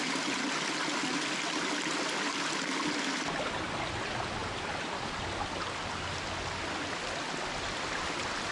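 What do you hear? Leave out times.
Small waterfall running low, water trickling and splashing down a mossy rock face in a steady rushing hiss.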